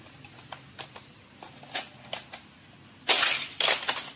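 Plastic clicks and clatter from a toy race track and its toy cars being handled, with two loud, rattling clatters a little past three seconds in.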